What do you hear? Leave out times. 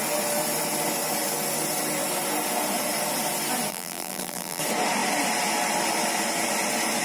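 Large band saw mill running without cutting.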